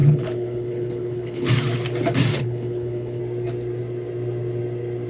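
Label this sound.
sewing machine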